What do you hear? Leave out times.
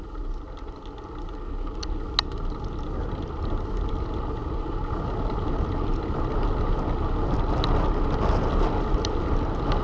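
Wind rushing over a bike-mounted camera's microphone, mixed with the rumble of bicycle tyres on pavement.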